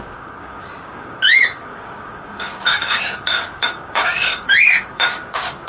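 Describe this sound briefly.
Baby cockatiels calling while being hand-fed.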